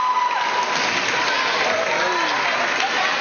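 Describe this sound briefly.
Gym crowd cheering and shouting during and after a volleyball rally.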